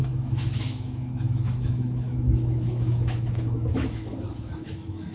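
Inside a trolleybus: the electric drive's low, steady hum fades out about four and a half seconds in as the trolleybus slows to a stop, with scattered clicks and rattles from the cabin.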